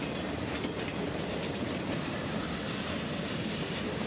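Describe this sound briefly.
Union Pacific freight train of autorack and tank cars rolling past at steady speed: a continuous rumble with the wheels clattering over the rails.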